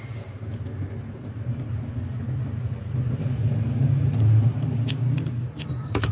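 A low rumble that swells to its loudest about four seconds in and then eases, with sharp clicks about five and six seconds in as a screwdriver tip picks at the label on an old PC fan's hub.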